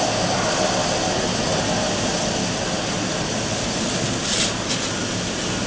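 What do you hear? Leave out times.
Wire-cutting CNC foam cutter running.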